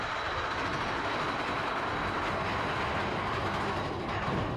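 Mine-train roller coaster cars of Big Thunder Mountain Railroad rumbling and clattering steadily along the track, heard from on board the moving train.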